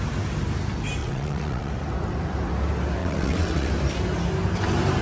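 An engine running steadily at idle, a continuous low rumble.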